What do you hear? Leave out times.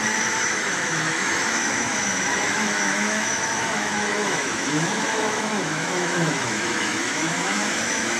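Upright vacuum cleaner running steadily on carpet, its motor noise topped by a constant high whine.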